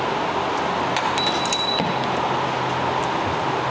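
Small metal engine parts clinking during the teardown of a Ford Coyote V8, with a few sharp clicks about a second in and a short ringing clink just after, over a steady background hum.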